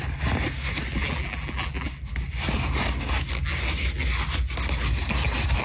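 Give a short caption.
Paper towel rustling and rubbing as excess ink is wiped off a freshly filled fountain pen, with a few small clicks of handling.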